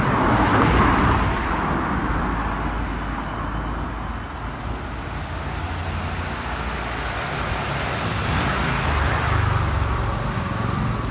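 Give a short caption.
Road traffic: cars passing on the street.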